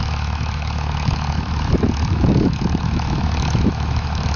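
Farmtrac 60 PowerMaxx tractor's diesel engine running steadily under load as it pulls a harrow through a field.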